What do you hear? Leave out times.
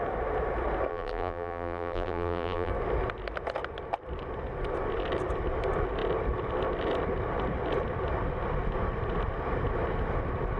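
Steady rush of wind buffeting a GoPro Hero 3 camera on a moving road bike, mixed with the tyres rolling on tarmac, with scattered faint ticks.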